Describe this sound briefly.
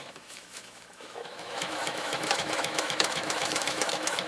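Juki sewing machine stitching a box stitch through grosgrain webbing and silpoly tarp fabric.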